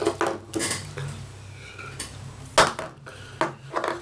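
A beer can being handled: a series of sharp clicks and knocks with some rustling between them, the loudest knock a little after the middle.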